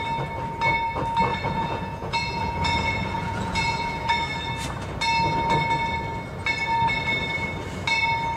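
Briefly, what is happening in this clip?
Narrow-gauge steam train on the move, a low rumble under a ringing tone that is struck again and again at a steady pace.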